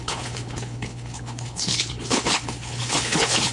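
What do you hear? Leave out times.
Packaging being handled: irregular rustling, scraping and clicking as the case of card boxes is opened and the boxes are moved about. A steady low electrical hum runs underneath.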